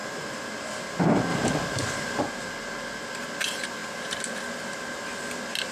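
Handling noise of wires and a small circuit board being worked by hand inside a metal lamp base: a brief rustling scrape about one and a half seconds in, then a sharp click and a few light taps. A faint steady hum and high whine run underneath.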